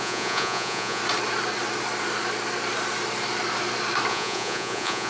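Steady whir of a small electric motor with a low hum, and a few light clicks.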